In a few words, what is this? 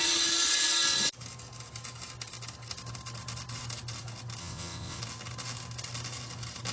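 welder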